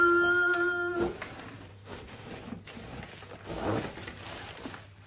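A voice holds one steady humming note for about a second, the loudest sound here. Then quieter rustling and handling of plastic packaging follow.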